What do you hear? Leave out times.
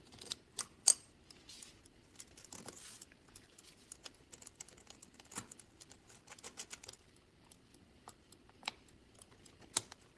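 Small metal parts of a 1960s Duncan parking meter mechanism clicking and tapping as they are fitted together by hand.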